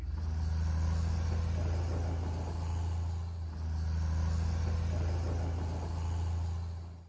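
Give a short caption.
A heavy vehicle's engine running close by with a steady deep hum.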